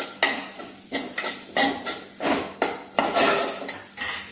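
Metal spoon scraping and clinking against the sides and bottom of a metal pot while stirring chopped tomatoes into a thick onion masala, a couple of strokes a second, stopping shortly before the end.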